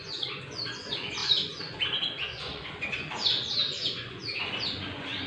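Many caged birds chirping together: a dense, overlapping chatter of short high chirps that carries on throughout.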